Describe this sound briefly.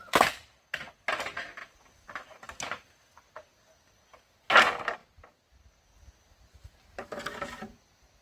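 Green bamboo poles being split and struck with a machete.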